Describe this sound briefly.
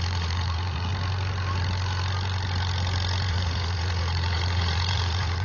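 Fiat 451C crawler tractor's diesel engine running steadily while working on a steep slope, a deep even drone.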